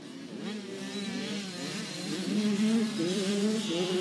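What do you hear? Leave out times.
Engines of two small youth motocross bikes revving hard and backing off as they race through the dirt corners, their pitch climbing and dropping with the throttle.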